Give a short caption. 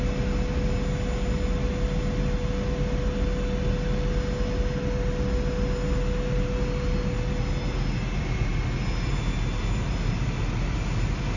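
Steady aircraft engine noise heard from inside the cabin.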